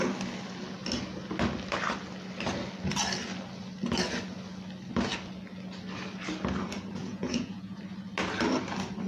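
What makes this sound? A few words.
frying pot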